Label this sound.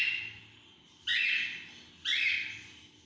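parrot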